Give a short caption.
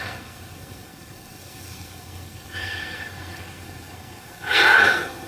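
A woman breathing unsteadily while close to tears.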